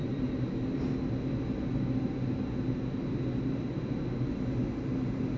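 Steady electrical hum of a stationary EMU3000 electric multiple unit idling at the platform, its onboard auxiliary equipment running, with a thin high whine over it.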